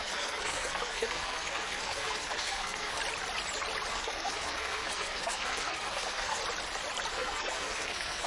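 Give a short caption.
Running water: a steady, even rush with fine splashing.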